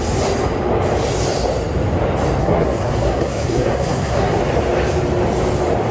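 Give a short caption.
JR Tokaido Line electric commuter train pulling out of the platform and passing close by, with a steady rumble and clatter of wheels on rail.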